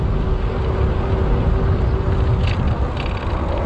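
Wind buffeting the action-camera microphone on a moving bicycle, a steady low rumble mixed with tyre noise on asphalt. About two-thirds of the way through, a rapid ticking sets in.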